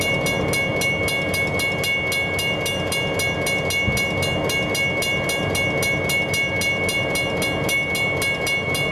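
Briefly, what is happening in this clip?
Level crossing bell ringing rapidly and steadily over the low running of a diesel locomotive standing at the crossing.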